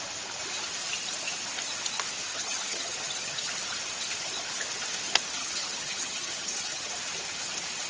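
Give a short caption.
A steady, even hiss with a few sharp clicks.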